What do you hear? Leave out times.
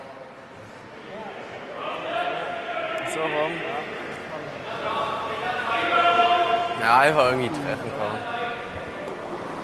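Indistinct voices of curlers talking among themselves on the ice, heard from a distance in a reverberant rink.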